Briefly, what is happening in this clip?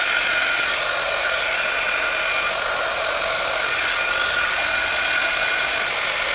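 Craft heat gun running, a steady blowing hiss with a steady high whine, as it dries ink mist on a fabric flower.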